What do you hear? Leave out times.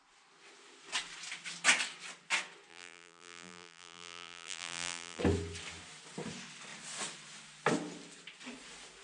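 Irregular footsteps, about ten knocking steps with some heavier thuds, on wooden floorboards and concrete, echoing in a small concrete bunker room.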